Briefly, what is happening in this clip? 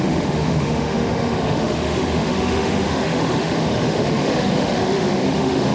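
Steady city traffic noise: cars, taxis and a bus running through a wide intersection on wet road.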